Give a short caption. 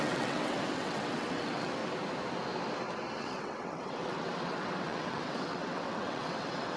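Jet airliner engines running with a loud rumble.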